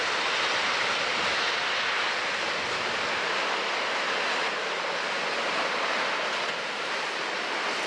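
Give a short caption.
Long freight train of double-deck car-carrier wagons loaded with cars rolling past, with the steady noise of its wheels running over the rails.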